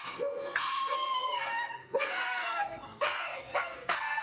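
Shiba Inu screaming: a string of loud, high, drawn-out yelping cries, about six in a row, the second one the longest.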